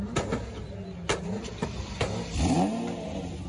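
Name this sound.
car engine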